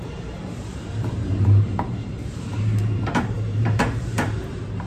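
Wooden spatula scraping and knocking in a nonstick frying pan as a roasted eggplant is pressed and spread flat in beaten egg, with a handful of sharp taps over a low rumble.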